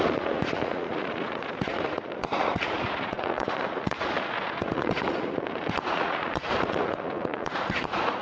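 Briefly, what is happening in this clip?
Consumer firework cake (multi-shot compact) firing, with a dense run of crackles and pops throughout.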